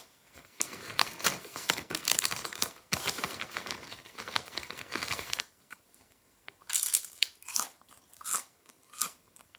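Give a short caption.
Crunching and chewing of ketchup-flavoured chips close to the microphone.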